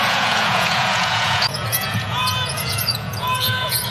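Arena crowd noise with a basketball bouncing on a hardwood court. Less than halfway through, the crowd noise drops away suddenly, leaving the ball bouncing and several short, high sneaker squeaks on the floor.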